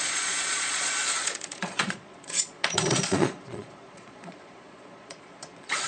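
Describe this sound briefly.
Hand tools and metal parts clanking and knocking while a garage door opener is taken apart.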